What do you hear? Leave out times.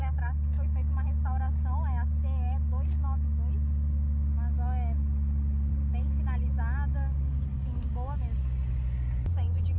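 Steady low drone of a Volkswagen Kombi's engine heard from inside the cab while driving, with a voice over it.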